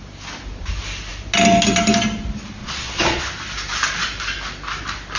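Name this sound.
metal clatter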